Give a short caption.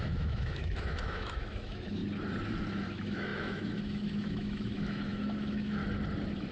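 Water trickling and lapping around a small fishing boat, with a gusty low rumble of wind on the microphone.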